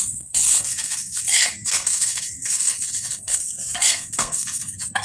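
Flat spatula scraping and tapping on a tawa as an oiled aloo paratha fries with a steady hiss of sizzling oil; sharp clicks about two seconds in and again past four seconds. The sound cuts off suddenly just before the end.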